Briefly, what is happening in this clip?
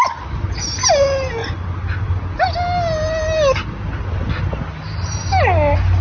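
Siberian husky complaining in anger.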